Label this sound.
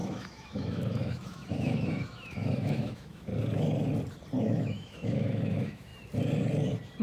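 dog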